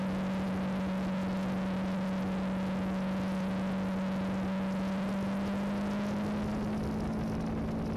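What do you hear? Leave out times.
Kawasaki Ninja motorcycle engine running at a steady road speed, a constant drone with rushing wind noise.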